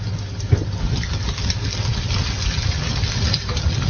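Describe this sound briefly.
Wontons deep-frying in the hot oil of a stainless steel electric deep fryer, set to its highest heat.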